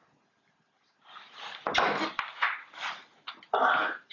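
After about a second of quiet, rustling and handling noise as a person gets up and moves things on a table, broken by a few sharp clicks and knocks.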